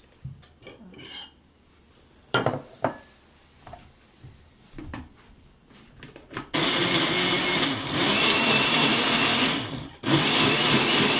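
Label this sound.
blender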